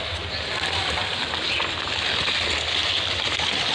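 Nylon cast net, leaves and grass rustling and crackling as the net holding a large fish is gathered up and carried, with scattered light clicks.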